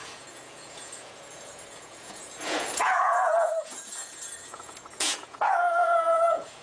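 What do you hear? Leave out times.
Small dogs, a Japanese Chin and a Chin–Shih Tzu cross, barking and yipping in short, irregular bursts while play-fighting, some barks falling in pitch.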